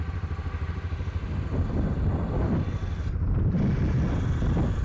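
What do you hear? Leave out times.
Quad bike (ATV) engines running loudly close by, a steady engine note with a heavy low rumble, swelling louder at times as quads work through the mud.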